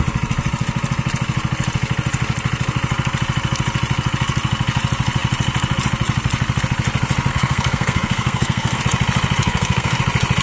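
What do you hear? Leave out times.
Two-wheel hand tractor with metal cage wheels puddling a flooded rice paddy: its small engine runs steadily under load and grows louder as it comes closer.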